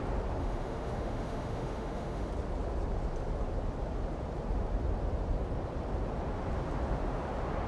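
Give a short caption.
Wind buffeting the microphone on an exposed mountain ridge: a steady rushing noise with a low rumble.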